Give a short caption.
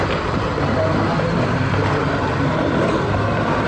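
Radio-controlled model semi-truck driving slowly, a steady running sound with a low hum, over a faint murmur of voices.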